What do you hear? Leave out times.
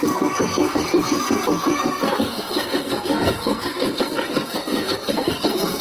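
Metal lathe boring out the bore of a bevel pinion blank with a boring bar: the cut comes as a fast, even rhythmic chatter.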